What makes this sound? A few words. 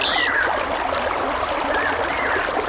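stream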